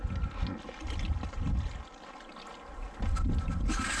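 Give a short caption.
Wind buffeting the microphone in irregular low gusts.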